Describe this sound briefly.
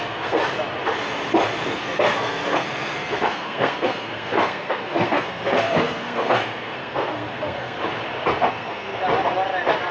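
A moving passenger train's wheels clattering over rail joints, heard from an open coach door: a steady running rumble broken by many irregular sharp clicks and knocks.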